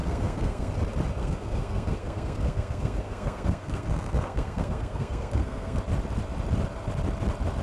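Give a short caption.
Wind rushing over the microphone of a camera on a moving motorcycle, with the Triumph Explorer's three-cylinder engine running faintly underneath.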